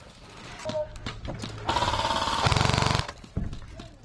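Airsoft PKM machine gun firing one rapid full-auto burst of about a second and a half, starting about two seconds in.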